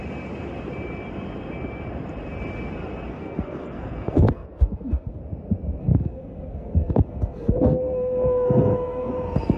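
Suburban electric train arriving at a station platform. A steady rumble gives way about halfway to a run of irregular clunks, and a steady high whine sets in for the last couple of seconds.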